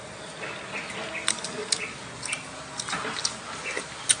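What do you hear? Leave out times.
Someone eating soup: a metal spoon clinking and scraping in a ceramic bowl, with slurping and chewing, heard as many small sharp clicks throughout.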